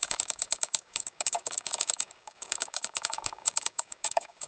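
Small kitchen knife chopping soft avocado and tapping on a cutting board: quick light taps, several a second, in three runs with short pauses.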